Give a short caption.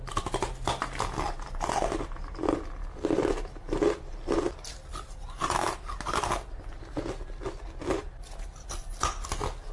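Chalky white carbonate ice being bitten and chewed close to the microphone.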